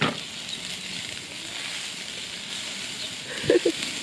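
Sausages sizzling on a kettle barbecue grill, a steady hiss. A short knock comes about a quarter second in, and two brief loud clacks near the end as metal tongs lift a sausage.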